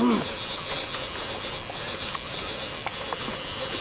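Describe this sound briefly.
Conventional overhead fishing reel cranked by hand, its gears whirring steadily with small scattered clicks as line is wound in, likely a hooked fish coming up from deep water.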